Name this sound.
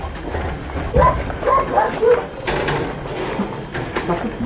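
dog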